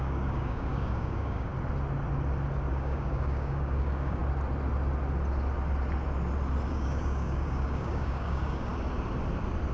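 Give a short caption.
A heavy container truck passes close by, its engine and tyres loud on the road.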